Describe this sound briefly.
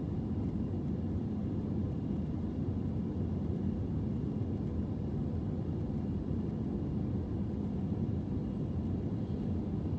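Steady cabin noise inside an Airbus A320 in flight shortly after take-off: a deep, even rumble of the jet engines and rushing air, with faint steady hums above it.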